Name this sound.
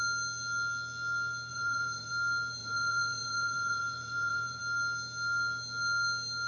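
ringing tone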